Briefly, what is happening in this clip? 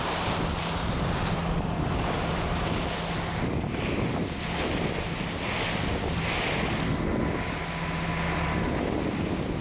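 Small motorboat running fast across choppy water.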